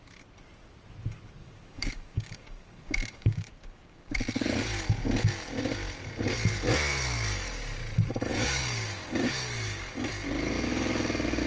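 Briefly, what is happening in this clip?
Dirt bike engine revving up and down as the bike climbs a rocky trail, with clattering from the bike over the stones.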